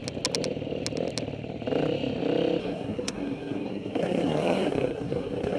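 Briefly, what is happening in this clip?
Dirt bike engine revving up and down as it is ridden over a rocky trail.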